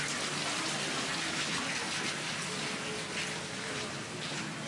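Steady rush and splash of running water.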